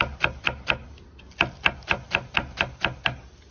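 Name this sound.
knife chopping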